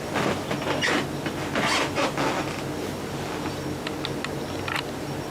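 A Casablanca Zephyr ceiling fan's motor runs with a steady low hum just after being switched to speed 3. A few soft rustling swishes come in the first half, and light clicks come near the end.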